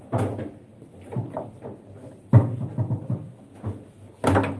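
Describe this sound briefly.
Foosball table in play: irregular sharp knocks and clacks of the ball being struck by the men on the rods and hitting the table.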